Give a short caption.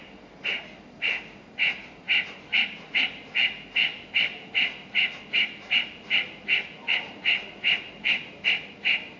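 Kapalbhati breathing: a long run of short, sharp forced exhalations through the nose, forceful but light rather than strained.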